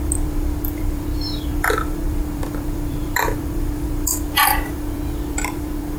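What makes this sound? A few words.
mouse clicks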